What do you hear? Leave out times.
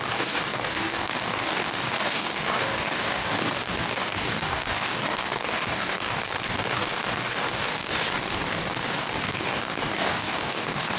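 Steady rain hiss.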